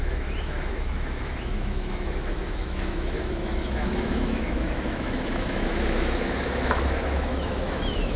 start at former Hotel Francia where Walter Benjamin suicided on September 26th 1940, staircases, Plaça Major, church (closed), station from the entry tunnel, station hall, on railways new and old, market, carre Escultor Mares, Career de La Barca.
Portbou, Girona, Spain, September 2017